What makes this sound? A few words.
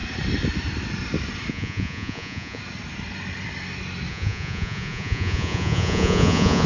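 jet engine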